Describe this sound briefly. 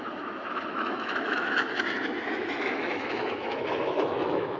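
A pair of Canadair NF-5 fighter jets, each with twin General Electric J85 turbojets, flying a low display pass.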